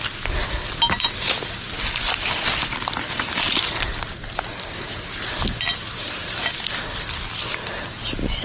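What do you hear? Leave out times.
Rustling and footsteps through long dry grass while winch recovery straps and fittings are handled.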